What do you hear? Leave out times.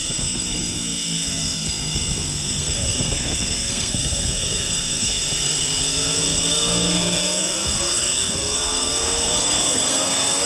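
Onboard sound of a sport motorcycle engine on a race track, heard through heavy wind rush.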